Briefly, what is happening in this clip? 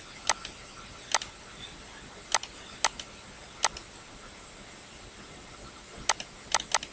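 Computer mouse clicking.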